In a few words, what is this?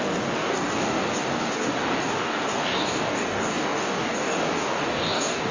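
birds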